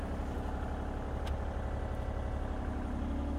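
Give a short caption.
Kubota U35-4 mini excavator's diesel engine running steadily at idle.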